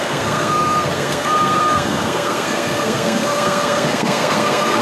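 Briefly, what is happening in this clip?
Heavy forklift backing up.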